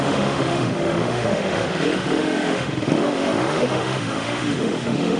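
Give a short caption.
Enduro dirt bike engine revving up and down over and over, its pitch rising and falling, as it labours up a steep, rooty climb.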